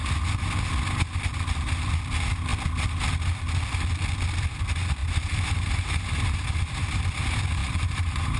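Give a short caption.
Motorcycle engine running steadily at highway cruising speed, a constant low drone mixed with wind and road noise, heard from the handlebar-mounted camera.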